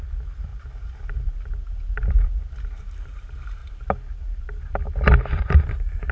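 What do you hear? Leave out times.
River water lapping and sloshing against the rocky bank close to the microphone, over a steady low rumble. Scattered knocks and taps run through it.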